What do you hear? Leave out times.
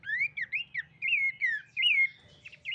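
Pelanduk semak babbler singing a fast, continuous run of loud chirping whistled notes that swoop up and down.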